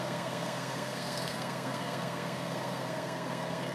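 Fire engine's engine running steadily, driving the pump that feeds the charged hoses, with an even hiss over its drone.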